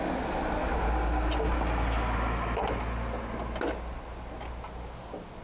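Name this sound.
roof tiles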